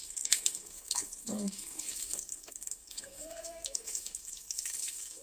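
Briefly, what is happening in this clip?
Tap water running over a bunch of coriander leaves rinsed by hand, splashing into a steel bowl below.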